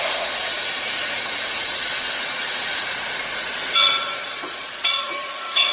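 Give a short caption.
Reading & Northern 425, a 1928 Baldwin steam locomotive, moving slowly with steam hissing from around its cylinders.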